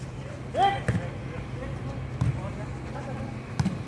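A volleyball being played back and forth: three sharp smacks of hands on the ball, about a second and a third apart, with a player's shout just before the first.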